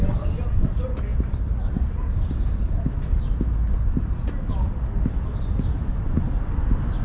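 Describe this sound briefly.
Footsteps walking on a concrete sidewalk over steady street ambience with a low wind rumble on the microphone.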